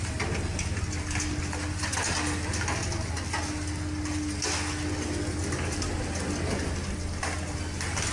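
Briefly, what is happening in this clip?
High-reach demolition excavator running steadily while its attachment crunches reinforced concrete, with crackling and clattering of debris falling.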